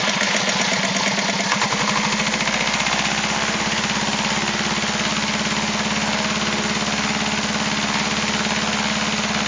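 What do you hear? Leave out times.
Harbor Freight 212cc Predator single-cylinder four-stroke engine driving a direct-drive wooden paramotor propeller.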